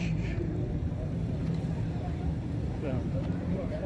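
Street ambience: a steady low hum, vehicle-like, with other people's voices in the background.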